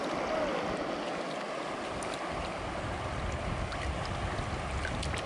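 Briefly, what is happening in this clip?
Creek water flowing and rippling steadily around a wading angler.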